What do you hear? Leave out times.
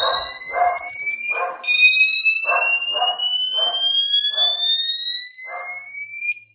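A fire alarm pull station is pulled with a sharp click, and the building's fire alarm speaker strobes sound.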